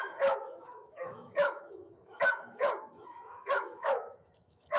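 A dog barking, about eight sharp barks, several in quick pairs, with a short pause before the last one.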